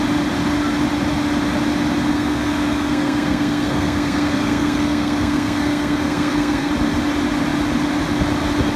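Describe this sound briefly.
Fire engine running at a steady, raised speed, making a constant drone with one even tone and no change in pitch.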